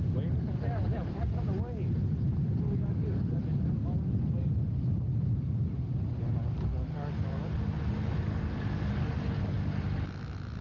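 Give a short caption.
A car driving along a winding mountain road: a steady low rumble of engine and road noise, with faint voices now and then.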